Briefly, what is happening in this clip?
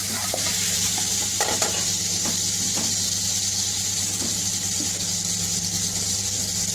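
Oil sizzling steadily in an aluminium frying pan around grilled onion and green pepper pieces, with a metal ladle stirring and clinking against the pan a couple of times. A steady low hum runs underneath.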